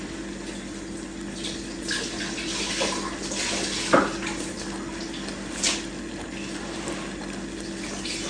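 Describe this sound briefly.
Scattered clinks, knocks and pops of kitchen activity over a steady low hum, around a pot of thick barbecue sauce bubbling on a gas hob.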